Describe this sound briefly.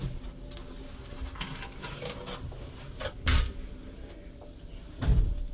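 Wardrobe cupboard doors being handled.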